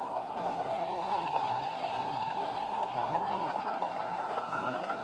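O gauge model of a BR Class 08 diesel shunter running slowly with a train of vans, giving a steady engine-like hum with a few held tones over a background hiss.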